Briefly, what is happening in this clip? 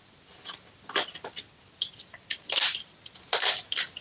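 African grey parrot's beak working at a toy credit card and its cover, pulling and tearing at it: irregular sharp clicks and short scratchy rasps, scattered with gaps of near silence between them.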